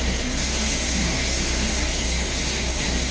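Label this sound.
air compressor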